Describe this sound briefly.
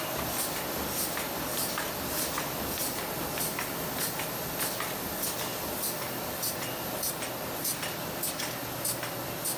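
YW-1150E automatic paper embossing machine running: a steady mechanical hum of rollers and conveyor with a fast, regular ticking as sheets are fed through.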